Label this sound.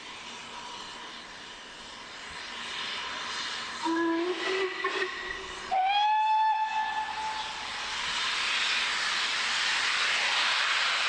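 steam locomotive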